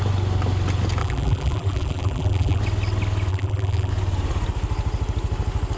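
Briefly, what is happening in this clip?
Motorcycle engine running as the bike rides along a narrow lane, with wind noise on the microphone.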